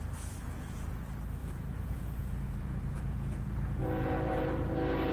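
Approaching Norfolk Southern diesel locomotive sounding its air horn: one loud blast starting about four seconds in, over a steady low rumble.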